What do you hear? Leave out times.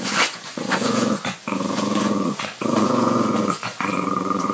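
Small dog growling in a run of long, unbroken growls.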